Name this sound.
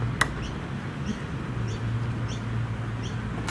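bird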